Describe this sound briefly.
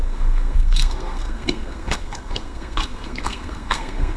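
Close-miked chewing of soft pastry, with many small wet clicks and lip smacks.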